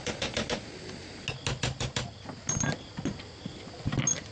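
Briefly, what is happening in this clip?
Hand tools working on metal tractor parts.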